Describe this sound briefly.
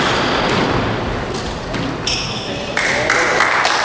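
Squash rally: the ball cracks off rackets and the court walls.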